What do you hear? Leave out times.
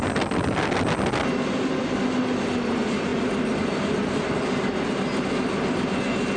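Freight train cars rolling at speed, heard from aboard: a loud, steady noise of steel wheels on rail.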